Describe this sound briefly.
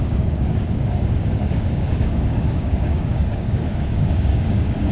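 Freight train cars rolling past with a steady, dense rumble.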